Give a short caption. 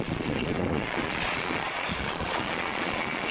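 Skis sliding and scraping over packed snow, mixed with wind rushing over the microphone; the noise swells and eases irregularly.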